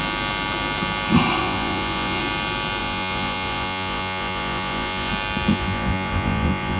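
A steady buzzing hum made of many even tones, with no change in level through the pause.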